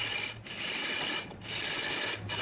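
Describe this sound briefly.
A long-handled turning tool cutting into a large log of red wood spinning on a big wood lathe: a loud, continuous scraping rasp broken by many quick, irregular ticks.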